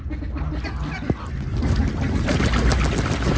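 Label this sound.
duck splashing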